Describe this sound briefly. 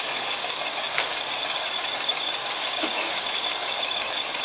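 Four-wheel-drive engine running steadily at idle with a rapid knocking clatter.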